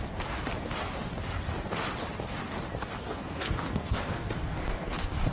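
Footsteps walking over mown grass strewn with dry leaves: irregular sharp crunches, the loudest just after the start and about three and a half seconds in.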